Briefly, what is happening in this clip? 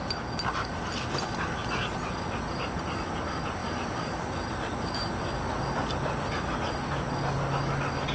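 Two American Bulldogs play-wrestling, mouthing and scuffling at each other.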